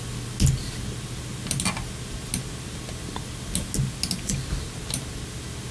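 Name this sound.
computer mouse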